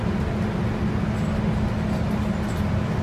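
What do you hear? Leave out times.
Volvo 8900LE city bus (B7RLE chassis, Voith automatic gearbox) heard from inside the passenger cabin, its rear-mounted six-cylinder diesel running steadily under way, with a low drone and road noise.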